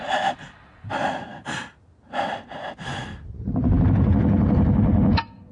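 A man gasping and panting in short, frightened breaths, about five of them. Then a low rumble swells for about a second and a half and cuts off with a sharp click.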